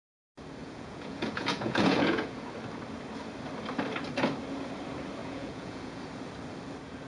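The plastic front cartridge access door of an HP OfficeJet Pro 9015 printer being pulled open, with a few clicks and knocks about one and a half seconds in and another click a couple of seconds later. A faint steady hum follows.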